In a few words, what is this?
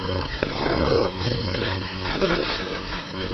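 cat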